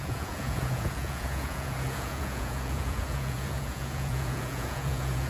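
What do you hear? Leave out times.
Wind buffeting the microphone over the rushing, churning wake of a 42-foot catamaran under way in a rough, building sea, with a steady low rumble underneath.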